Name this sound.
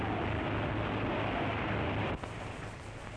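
film soundtrack noise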